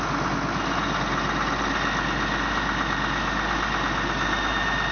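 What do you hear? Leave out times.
Engine of the boom loader idling steadily with a slow, even pulse.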